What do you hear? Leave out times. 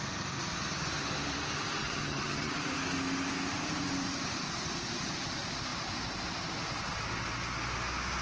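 Slow, jammed road traffic on a wet road: truck, bus and car engines running as they creep past, over a steady hiss of tyres on wet tarmac.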